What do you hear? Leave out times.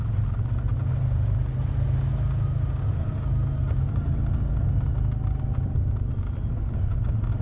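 ATV engine running steadily while riding along, a constant low drone with no let-up.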